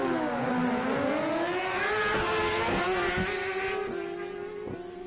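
Two Suzuki GSX-R1000 inline-four sport bikes launching hard off the drag-strip line, their engines revving up through the gears with the pitch dropping at each upshift. The sound fades from about three and a half seconds in as they pull away.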